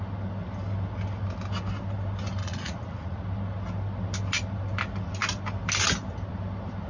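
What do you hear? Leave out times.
A steady low hum throughout.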